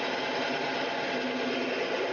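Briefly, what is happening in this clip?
Twelve-speed geared-head drill press running at slow speed with a steady gear whine while a twist drill cuts into a workpiece.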